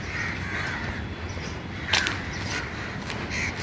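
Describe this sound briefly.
Crows cawing again and again over the steady low rumble of slow-rolling LHB passenger coaches.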